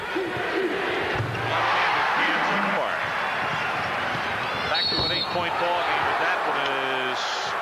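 Arena crowd noise during live basketball play, with a basketball bouncing on the hardwood court. The crowd swells about one and a half seconds in and stays up.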